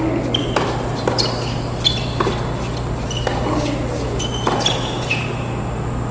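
Tennis doubles rally on a hard court: a string of sharp racquet-on-ball hits and ball bounces, roughly one every half second to a second, with short high squeaks of tennis shoes on the court between them, over a steady low hum.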